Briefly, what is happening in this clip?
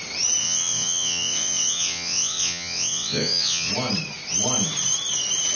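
Electric slot cars racing on a multi-lane track, their motors whining high, rising and falling over and over as they speed up and slow through the corners.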